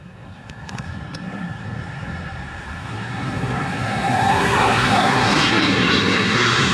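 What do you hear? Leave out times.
Radio-controlled model de Havilland Mosquito flying past.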